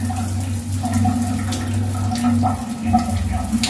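Shower running: a steady spray of water through a newly fitted pressure-type shower valve, with the new valve working.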